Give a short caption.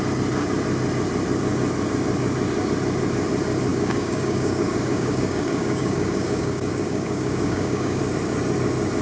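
A steady mechanical drone with a low hum, unchanging throughout.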